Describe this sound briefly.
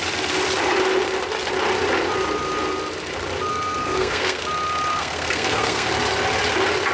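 Skid steer engine running steadily with a brush cutter attachment.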